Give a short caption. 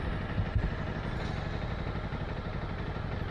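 Motorcycle engine running steadily at low revs, with a few short knocks.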